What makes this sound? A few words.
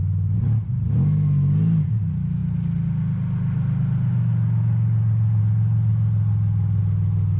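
car engine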